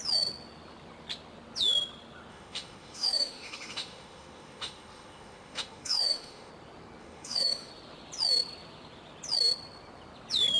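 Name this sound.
bald eagle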